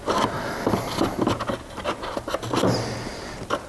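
Hands handling parts in a cardboard box with a moulded pulp insert: scattered light clicks, taps and rustles, with one sharper knock a little under three seconds in.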